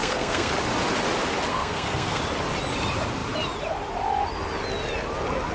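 Steady wash of surf from breaking ocean waves, with a few short, faint animal calls over it in the middle.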